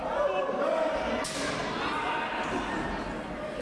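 Spectators' voices echoing in a large hall, with a sharp impact from the wrestling ring about one and a half seconds in and a heavy thud on the ring near the end.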